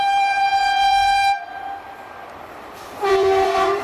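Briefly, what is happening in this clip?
Indian Railways electric locomotive horn.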